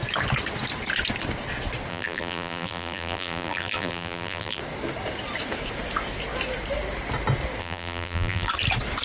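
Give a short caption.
Water dripping and splashing as whole eggplants are lifted out of a metal basin of water and set into a bowl. Irregular drips and small splashes, with a few soft knocks.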